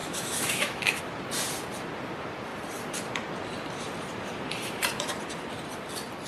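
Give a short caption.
Construction-paper leaf cutouts being handled and pressed flat onto watercolor paper: scattered soft paper rustles and brief crisp crackles.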